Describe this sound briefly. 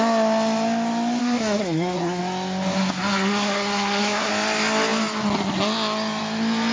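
Rally car engines revving hard through corners, one car after another. The pitch climbs and drops again and again as the drivers shift gears and come off and back on the throttle.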